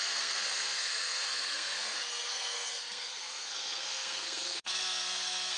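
Angle grinder with a thin abrasive cut-off disc cutting through leaf-spring steel: a steady grinding whine that cuts out for an instant about four and a half seconds in, then carries on.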